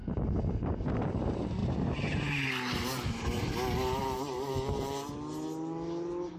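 Rotax 125cc two-stroke kart engine passing close on the track. Its note wavers through the corner, then rises in pitch as the kart accelerates away.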